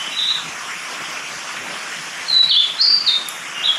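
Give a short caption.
Woodland birds singing.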